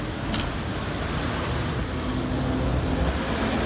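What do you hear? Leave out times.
Street traffic: car engines running at low speed.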